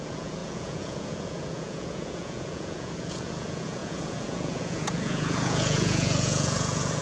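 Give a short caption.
Steady engine noise of motor vehicles.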